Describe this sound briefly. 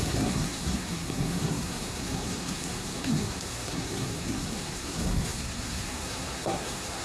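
Steady rain falling.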